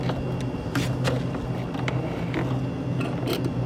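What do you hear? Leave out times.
A thin metal hand tool clicks and rattles against the outboard motor's lower cowling and fittings in scattered small taps.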